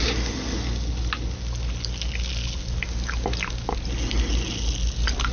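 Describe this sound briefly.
Fizzing of the foaming cola-style drink made from the Popin Cookin candy-kit powder in a small cup.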